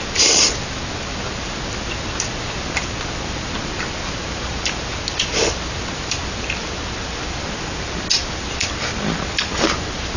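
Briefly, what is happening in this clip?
Someone eating spicy chewy noodles (jjolmyeon) close to a microphone.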